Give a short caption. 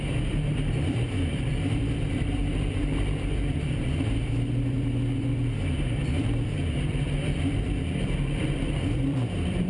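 TC 4000 race car's engine heard from inside the cabin: held at revs and blipped up and down on the starting grid.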